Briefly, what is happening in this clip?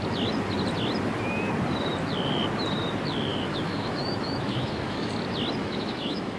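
Several small birds chirping in quick short calls and slurred whistles over a steady outdoor hiss. The ambience swells in and fades away again.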